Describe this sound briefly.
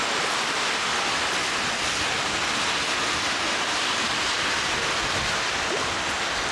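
Steady hiss of heavy rain on a city street, mixed with traffic on wet roads.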